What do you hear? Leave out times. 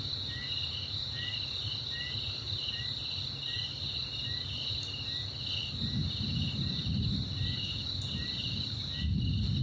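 Crickets chirping steadily all through.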